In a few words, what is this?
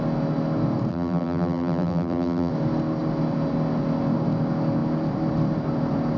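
car engine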